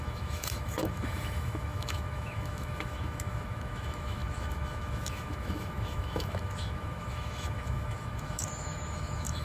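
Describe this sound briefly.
Scissors snipping through a sandal's fabric straps: a few scattered sharp clicks.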